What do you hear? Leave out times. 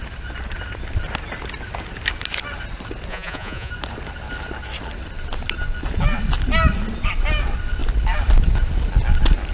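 Geese honking in scattered calls.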